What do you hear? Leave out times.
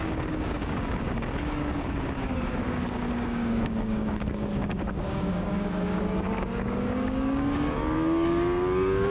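Motorcycle engine at track speed, heard from the bike itself over steady wind rush.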